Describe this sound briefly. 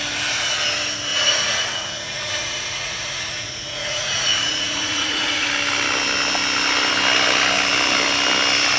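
Align T-Rex 550 electric RC helicopter running close to the ground, with a steady high motor whine and rotor hum.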